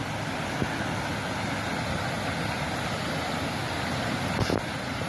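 Shallow floodwater rushing across rough ground and spilling down stepped concrete terraces, a steady rushing noise. There is a sharp click about half a second in and two more about four and a half seconds in.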